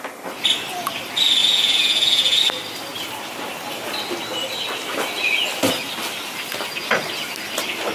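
Crickets trilling steadily for about a second, cut off abruptly, then light steady rain with birds chirping and a couple of sharp knocks from the cargo trailer's metal door being handled.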